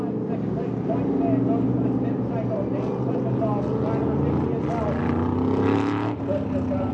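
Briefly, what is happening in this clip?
Winged sprint-style race cars' engines racing past on a paved oval.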